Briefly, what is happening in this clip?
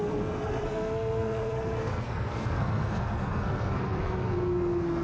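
1000cc sportbike engine running hard on track.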